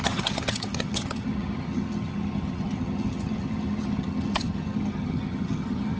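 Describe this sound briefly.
Grocery-store background with a steady low hum.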